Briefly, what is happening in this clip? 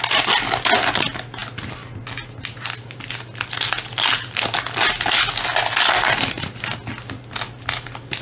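Foil wrappers of Panini Elite Extra Edition baseball card packs crinkling as the packs are handled and stacked.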